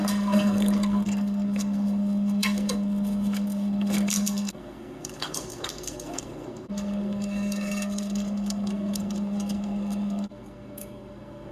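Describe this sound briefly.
Water running through a toilet's supply line and fill valve into the tank, with a steady low hum that starts and stops at cuts.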